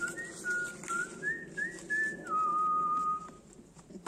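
A person whistling a short tune: about eight quick notes that hop up and down, then one long held lower note near the end.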